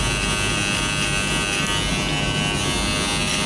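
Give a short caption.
Electric hair clipper buzzing steadily as it cuts a fade into the side of the head. Its tone changes.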